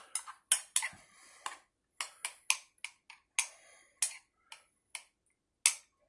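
Metal table knife clicking and scraping against a ceramic bowl while scooping out thick sauce: a string of sharp, uneven clicks, about two or three a second.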